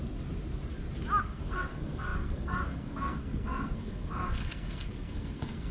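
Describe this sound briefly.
A crow cawing in a quick run of about eight short caws, over steady low background noise.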